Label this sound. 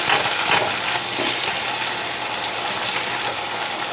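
frying pan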